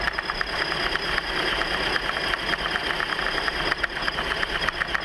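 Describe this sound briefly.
A vehicle's motor running at a steady speed: a constant high whine over a low rumble.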